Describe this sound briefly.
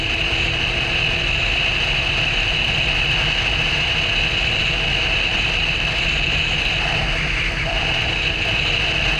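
A vehicle engine running steadily under wind and road noise.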